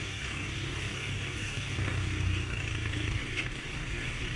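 Single-cylinder Honda ATV engine running steadily while riding a rough trail, with rattling and a sharp click a little past halfway.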